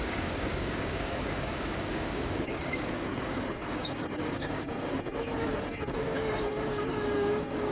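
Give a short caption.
ST44 (M62-type) diesel locomotive hauling a freight train slowly past at close range, its engine and running gear running steadily.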